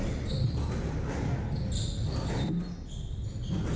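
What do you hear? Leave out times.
Squash rally: the ball cracks off the racquets and the front wall again and again, ringing in the hall-like court, with short high squeaks and footsteps of shoes on the wooden floor.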